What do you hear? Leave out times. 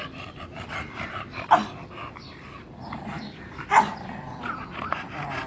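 Small dogs growling as they play-fight, while the person filming hiccups sharply several times.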